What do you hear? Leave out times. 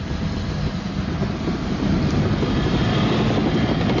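Heavy diesel engines of earth-moving machines running steadily.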